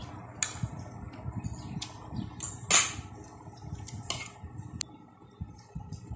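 Meal-table sounds: scattered short clicks and scrapes of tableware as someone eats by hand from a plate, over a low room rumble. The loudest is a longer scrape about three seconds in.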